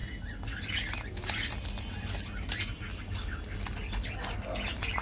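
Crinkling and crackling of a chocolate bar's printed plastic wrapper and inner foil as they are torn and peeled open by hand, with short high bird chirps in the background.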